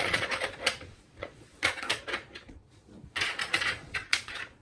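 Small plastic game pieces clicking and clacking as they are handled and set onto a plastic puzzle board, in irregular clusters of quick taps.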